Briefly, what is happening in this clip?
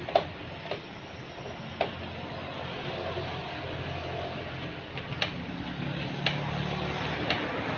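Scattered sharp clicks and taps of a screwdriver and plastic parts as screws are driven back into a Canon MG2570S printer's plastic housing, over a steady background rumble.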